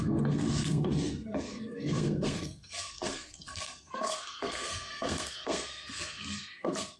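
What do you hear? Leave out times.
Mustard seeds, cumin and fenugreek crackling and sizzling in hot sesame oil, with many irregular pops, as a wooden spatula stirs them in a nonstick kadai. This is the tempering stage, with the seeds bursting in the oil.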